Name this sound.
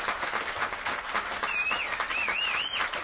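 crowd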